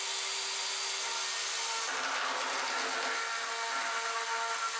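Bosch EasyCut 12 cordless mini chainsaw running steadily as its blade cuts through a plastic conduit pipe. The rasp of the cut grows rougher and louder about two seconds in.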